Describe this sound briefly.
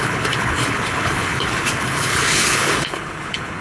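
Knife blade cutting into a wooden stick while carving a dovetail notch.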